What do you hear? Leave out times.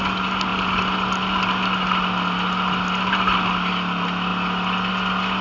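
Pure Stock dirt-track race car's engine running hard under racing load, heard from inside the cockpit, its pitch falling and rising in slow waves as the throttle comes off and goes back on. Scattered sharp ticks.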